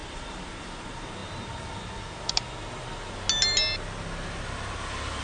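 Steady low rumble of distant street traffic carried into the house, with a pair of short high clicks about two and a half seconds in and a quick run of short high-pitched beeps about a second later.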